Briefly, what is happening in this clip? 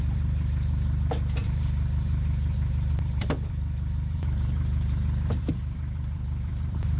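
Narrowboat diesel engine idling with a steady low throb.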